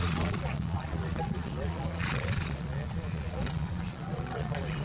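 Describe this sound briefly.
A pony cantering on grass: faint hoofbeats.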